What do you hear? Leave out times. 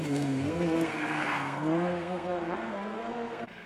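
Rally car engine driven hard on a snow stage, its pitch climbing and dropping with each gear change.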